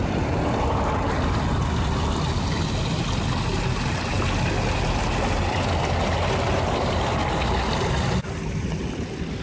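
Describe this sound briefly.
Running water flowing steadily.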